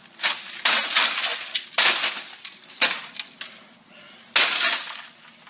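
Hammer blows smashing the broken cabinet and chassis of an old GE CRT television: about five hard hits roughly a second apart, each with loose glass shards clinking and breaking.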